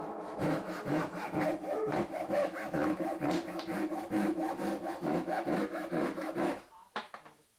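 Japanese pull saw (ryoba) cutting a wooden board by hand, in even strokes about two a second, stopping about a second before the end.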